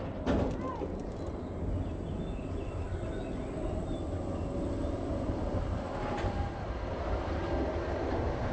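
Expedition Everest roller coaster train running along its track: a loud, steady low rumble with clattering wheels and a few sharp knocks in the first second. A faint thin wheel squeal comes in after about six seconds.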